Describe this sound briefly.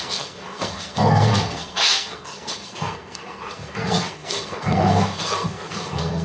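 A German shepherd and a golden retriever growling in play while tugging on a ring toy: short low growls in repeated bursts.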